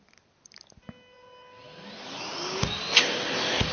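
Festool CTC SYS cordless dust extractor switched on from its Bluetooth remote on the hose: after a faint click about a second in, its 36-volt suction turbine spins up from about two seconds in with a rising whine and airflow, growing louder to the end.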